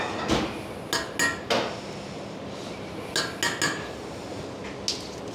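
Metal spoon clinking and tapping against a stainless steel pan while spinach is spooned in: a scatter of sharp, ringing clinks, with three in quick succession about three and a half seconds in.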